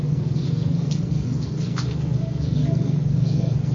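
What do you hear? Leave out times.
Newborn kittens making faint, high, short squeaks and soft mews over a steady low hum.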